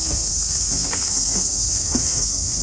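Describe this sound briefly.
Steady, high-pitched insect chorus that continues without a break, with a few faint knocks here and there.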